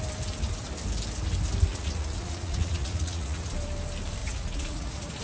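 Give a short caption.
Steady rain mixed with small hail, a dense patter of tiny ticks as drops and hailstones strike the ground and nearby surfaces, with a few louder taps.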